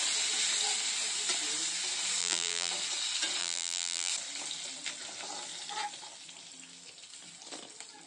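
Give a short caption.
Pointed gourd pieces frying in hot oil in a kadai, a steady sizzle with a few sharp spatula knocks and scrapes.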